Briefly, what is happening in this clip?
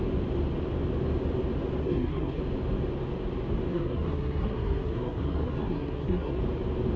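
JR Central 383 series electric train heard from inside a motor car: steady rumble of wheels on rail with a steady tone from the Toshiba GTO-inverter-driven traction motors, the train running at an even speed.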